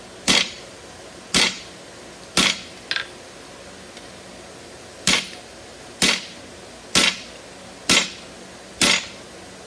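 A striker's sledgehammer hits a blacksmith's set hammer held on red-hot round bar on the anvil, each blow a sharp ringing clang. Three blows come about a second apart, then a pause of about two seconds, then five more at the same pace, over a steady low hum.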